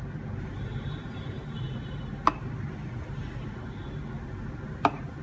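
Steady low background hum with two short, sharp clicks about two and a half seconds apart.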